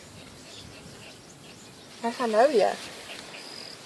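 A short wavering vocal call about two seconds in, its pitch rising and falling twice, over faint insect chirping.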